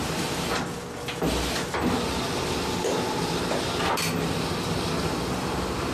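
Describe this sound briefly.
Kitchen work clatter: repeated sharp knocks and clinks of tools, pans or moulds being handled, with two longer stretches of steady hiss, over a faint steady machine hum.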